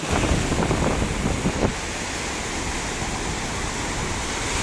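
Sea surf breaking and washing up the sand in a steady rush, with wind rumbling on the microphone, heaviest in the first two seconds.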